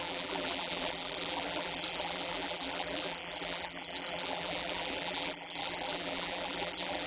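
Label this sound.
bird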